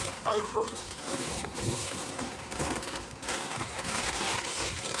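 Brown kraft packing paper crinkling and rustling as it is pulled away by hand, unwrapping a large cactus.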